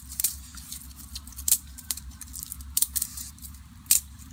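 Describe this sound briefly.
Small wood fire with snails in its embers crackling faintly, a sharp snap now and then, over a steady low rumble.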